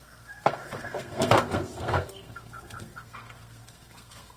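Large aluminium pot lid clattering onto a wok steamer, a few metal knocks with a short ringing over about a second and a half.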